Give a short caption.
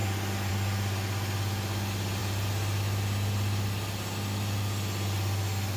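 A pair of FPT NEF 450 marine diesel engines running steadily, heard close up inside the boat's engine compartment. The sound is a loud, even, deep hum.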